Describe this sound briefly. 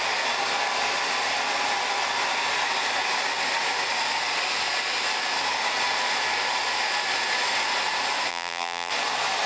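Handheld electric hair dryer blowing steadily.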